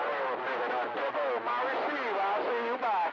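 Voice transmission received on a CB radio and heard through its speaker, talk running on without a pause while the incoming signal is strong.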